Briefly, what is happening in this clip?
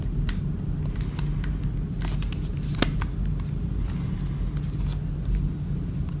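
Clear protective plastic film being peeled off the back of a smartphone: faint, scattered crackles and ticks from the film, over a steady low hum.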